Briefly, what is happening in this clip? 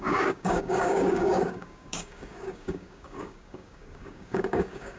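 Thread being pulled through stitching holes in leather during hand stitching.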